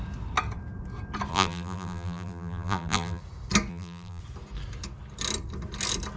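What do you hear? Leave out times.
Hand ratchet wrench clicking as the front brake caliper's mounting bolts are run in, with scattered metal clicks and clanks of the caliper being handled against the strut.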